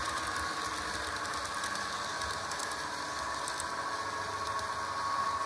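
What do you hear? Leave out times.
HO-scale model diesel locomotive's DCC sound decoder playing a diesel prime mover through its small speaker, running steadily with the model's mechanism on the track.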